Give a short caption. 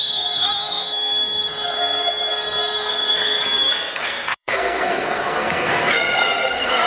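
A basketball being dribbled on a hardwood court, with voices echoing through an indoor arena.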